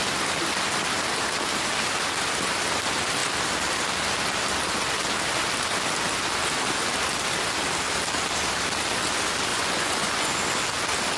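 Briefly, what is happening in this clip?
Steady rain falling on wet paving and into a puddle, with scattered separate drop impacts.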